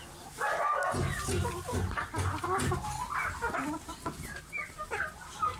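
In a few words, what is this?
chicken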